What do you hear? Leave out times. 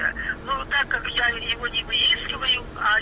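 A person talking over a telephone, the voice thin and narrow as through a phone line.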